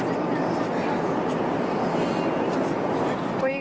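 Steady airliner cabin noise in flight, an even hum of engines and airflow. A voice comes in near the end.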